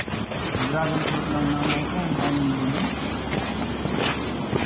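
Insects chirring in a steady, pulsing high-pitched trill, with scattered footsteps on a dirt path.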